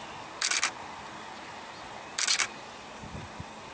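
Camera shutter firing in two short bursts of rapid clicks, a little under two seconds apart.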